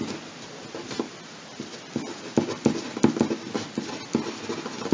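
A pen writing on paper: faint, short scratching strokes, sparse at first and coming quickly one after another from about halfway.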